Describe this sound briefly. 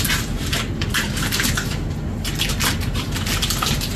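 Cardboard box being opened by hand.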